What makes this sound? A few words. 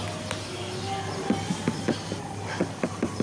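clicking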